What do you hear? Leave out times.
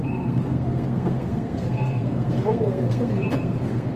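Supermarket background noise: a shopping cart rolling over a tiled floor and the steady hum of refrigerated display cases, with a few short high beeps and faint voices in the background.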